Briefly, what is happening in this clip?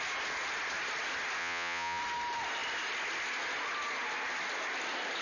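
Audience in gymnasium bleachers applauding after a drumline piece, a steady wash of clapping.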